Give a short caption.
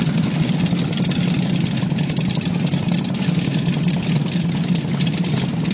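A group of cruiser motorcycles idling together, a steady low rumble of engines.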